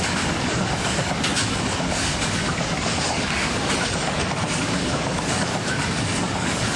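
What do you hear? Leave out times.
Freight train of container wagons rolling past close by: a steady rumble of steel wheels on the rails, with many sharp clicks from the wheels over the track.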